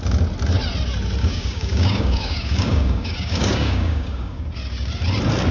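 Can-Am 1000 XMR ATV's Rotax V-twin engine running with the CVT cover off, its primary and secondary clutches spinning. It is revved up twice, once about two seconds in and again near the end, to test the primary clutch on its freshly bushed clutch weights.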